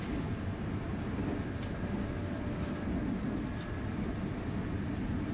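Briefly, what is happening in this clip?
Cabin noise inside a Taiwan Railway EMU3000 electric multiple unit running at speed: a steady rumble of wheels on rail with a faint whine and a few sharp clicks.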